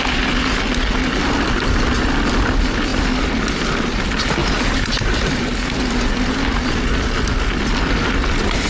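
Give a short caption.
Mountain bike riding down a dirt and gravel trail: wind rushes over the microphone while the tyres roll over the dirt, with frequent short clicks and rattles from the bike and trail.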